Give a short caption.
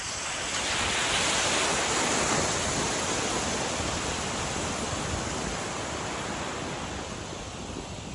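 Pacific surf on a sandy beach.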